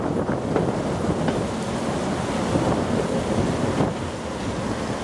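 Airbus A320 jet engines heard from a distance during the landing roll-out, a steady rushing roar mixed with wind buffeting the microphone.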